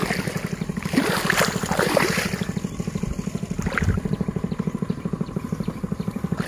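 A small engine running steadily with a fast, even beat, with a few splashes in mud and shallow water over it.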